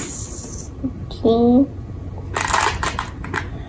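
Glass marbles clicking as they are picked out of a bowl and set down in rows on a plastic table, a quick cluster of light clicks in the second half. A child makes a short vocal sound about one and a half seconds in.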